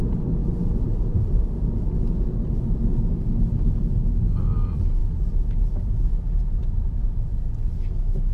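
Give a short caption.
A 2015 Audi TT's 2.0 TFSI turbocharged four-cylinder and road noise heard from inside the cabin while driving: a steady low rumble.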